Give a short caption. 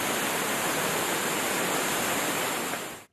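A homemade 2x48 belt grinder driven by a bench grinder motor spins up.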